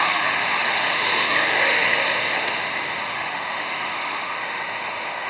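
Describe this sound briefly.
Electric low-floor tram running on track, a steady rolling and motor noise that swells and fades as trams approach.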